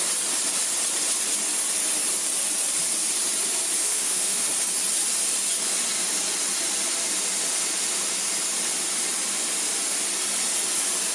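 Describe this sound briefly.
Spray polyurethane foam gun spraying insulation.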